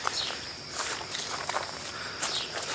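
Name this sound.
footsteps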